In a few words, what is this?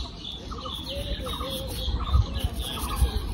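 bird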